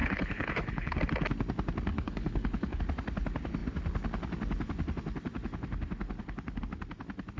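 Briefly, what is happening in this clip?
Helicopter rotor blades beating in a rapid, even pulse.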